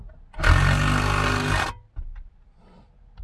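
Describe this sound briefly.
A cordless power driver runs in two short bursts.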